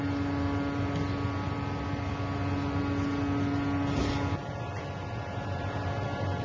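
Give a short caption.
Reimelt/Kemper industrial doughnut frying line running.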